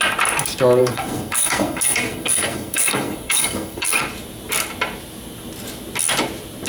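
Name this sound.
ratchet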